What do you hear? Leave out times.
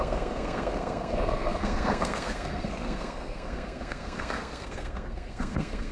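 Rocky Mountain Altitude mountain bike descending rough dirt singletrack, heard from a camera mounted on the rider: wind rushing over the microphone, tyres rolling over dirt and rocks, and the bike rattling and clicking over bumps.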